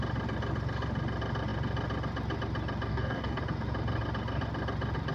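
A vehicle engine idling steadily with a fast, even pulse. A brief click right at the start.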